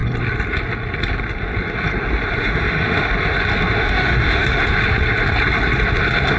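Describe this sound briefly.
Lionel electric toy trains running on three-rail O-gauge track: a steady motor whir with rapid clicking and clattering of wheels over the rails.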